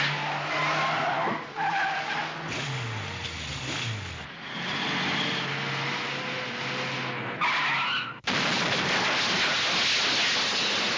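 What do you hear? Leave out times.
Car-chase soundtrack.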